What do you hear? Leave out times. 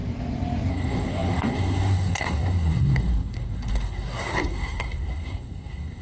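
Marble tiles clicking and scraping against each other as a hand handles the edges of the stack.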